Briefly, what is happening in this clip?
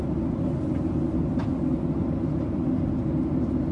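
Steady airport-apron ambience: a constant low rumble with a hum from aircraft engines, unchanging throughout.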